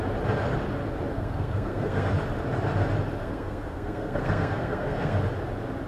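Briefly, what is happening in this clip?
Freight train of autorack cars rolling past at moderate speed.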